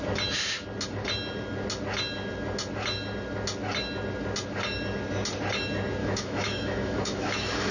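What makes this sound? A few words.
locomotive bell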